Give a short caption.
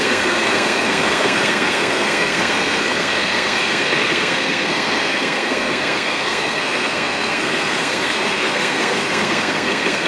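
Freight train hopper cars rolling past on steel wheels and rail: a steady, dense rumble and rattle of the passing cars, with a faint steady high-pitched ringing running through it.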